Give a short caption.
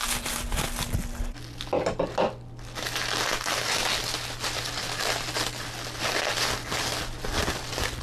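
Plastic bubble-wrap packaging crinkling and rustling as it is cut open and pulled apart by hand, in irregular bursts of crackle.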